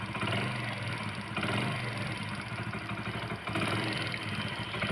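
Hero Honda Passion Plus's single-cylinder four-stroke engine idling steadily on its first run after a rebuild.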